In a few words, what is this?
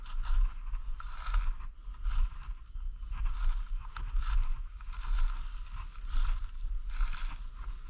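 footsteps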